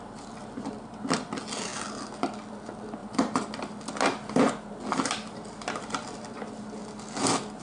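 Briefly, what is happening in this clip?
Adhesive paper being slowly and carefully peeled and torn off a cardboard box: scattered small rips, scratches and rustles.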